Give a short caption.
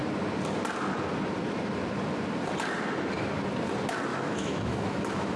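Squash rally: the ball cracking off rackets and the court walls in sharp, irregularly spaced hits, over a steady loud hiss of hall and recording noise.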